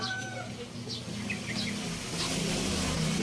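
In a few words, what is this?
compressed air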